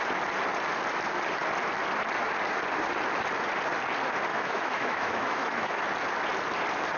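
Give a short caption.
Crowd applauding steadily, a dense, even clapping that holds without a break.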